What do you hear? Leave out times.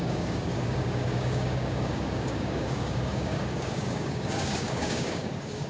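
Inside a New Flyer XD60 Xcelsior articulated diesel bus on the move: a steady low drone of the engine and drivetrain, with scattered rattles and knocks.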